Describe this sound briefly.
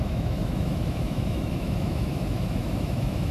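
Water pouring over a small canal weir into churning white water: a steady, unbroken rush, heaviest in the low end.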